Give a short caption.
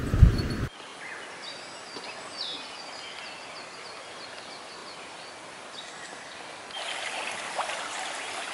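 Small, shallow forest stream babbling, with birds calling over it.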